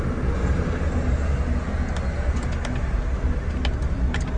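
A car's engine running with a steady low rumble, and a few scattered light clicks in the second half.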